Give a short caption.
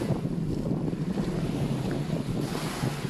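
Small Baltic Sea waves washing up onto a sandy shore.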